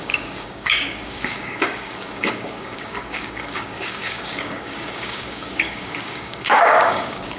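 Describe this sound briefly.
Close-up eating sounds: biting and chewing roast lamb off the bone.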